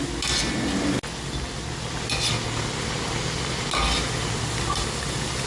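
Slabs of tempeh deep-frying in a wok of oil, a steady sizzle, with several sharp metal clinks from a wire skimmer and steel pans.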